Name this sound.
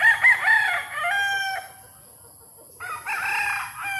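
rooster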